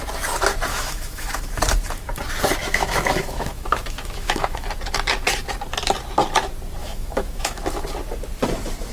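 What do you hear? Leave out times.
A cardboard trading-card hobby box being torn open and its foil-wrapped packs handled.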